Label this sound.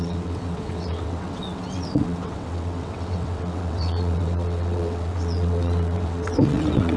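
birds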